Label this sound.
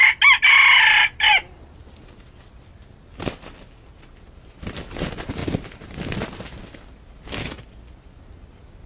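rooster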